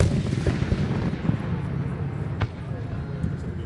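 Aerial firework shells bursting: a sharp bang a fraction of a second in, followed by a wash of sound that fades over about a second, then a second sharp bang just past the middle.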